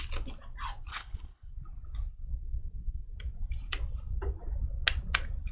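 Trading cards being handled on a table: a scattering of light clicks and rustles of card stock, with a short lull in the middle.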